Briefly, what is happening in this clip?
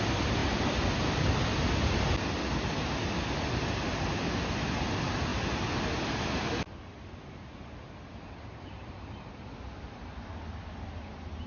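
Roar of Ithaca Falls, a large tiered waterfall, as a loud steady rush of water.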